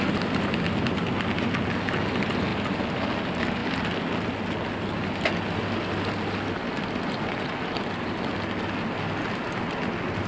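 Rake of OO gauge model goods wagons rolling past on the track: a steady rattling rumble with scattered small clicks from the wheels over the rail joints, easing slightly as the end of the train goes by.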